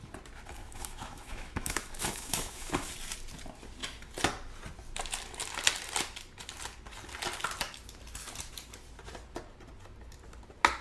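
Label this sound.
card pack wrapper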